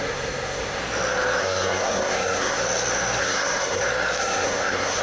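Summer woodland ambience: a steady buzz of insects, with a higher, thin insect drone coming in about a second in and holding for a few seconds.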